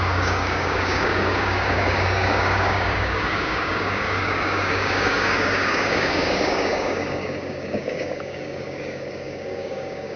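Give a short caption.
Caterpillar 302.5C mini excavator's diesel engine running steadily while the machine digs sand.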